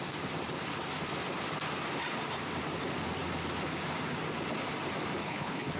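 Steady rumble and hiss of a vehicle driving in heavy rain through standing water, heard from inside the cabin. Two brief sharp sounds come about one and a half seconds in.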